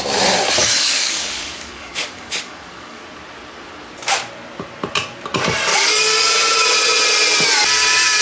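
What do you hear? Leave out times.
Power drills working plywood: a corded electric drill boring holes in several short bursts, its motor pitch rising and falling with the trigger.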